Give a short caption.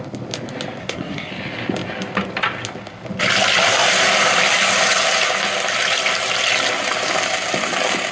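Burning sneakers crackling and popping in an open flame.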